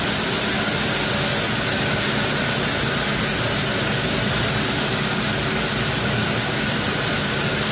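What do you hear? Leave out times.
Knitting machines running together in a textile mill's knitting hall: a steady, dense machine noise with a thin high tone held above it.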